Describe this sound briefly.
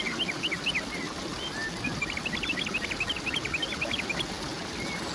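Waterfall splashing steadily, with small birds chirping over it in several runs of quick, short notes.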